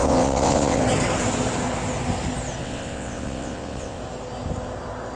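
A loaded semi-trailer truck passing close by on the highway: its engine hum and tyre noise are loudest at first, then drop slightly in pitch and fade as it drives away.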